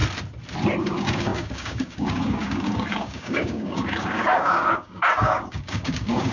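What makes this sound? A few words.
puppy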